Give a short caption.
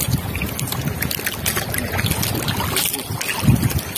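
Water lapping against the hull of a small boat in low swells, with wind on the microphone and scattered small clicks and knocks.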